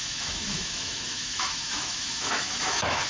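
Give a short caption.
Sliced chicken sizzling in butter in a frying pan, a faint steady hiss.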